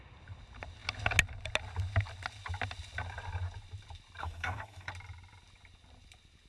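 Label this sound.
explosion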